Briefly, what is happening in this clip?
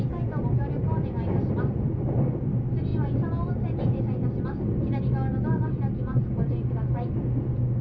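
Cabin noise inside a running E353-series limited express electric train: a steady low rumble from the wheels on the rails and the running gear, with people's voices over it.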